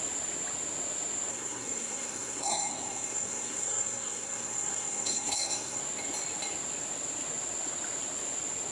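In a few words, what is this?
stream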